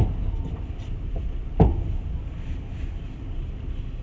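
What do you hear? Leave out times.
Passenger train running at speed, heard from inside the carriage: a steady low rumble of wheels on rails, broken by a few sharp knocks.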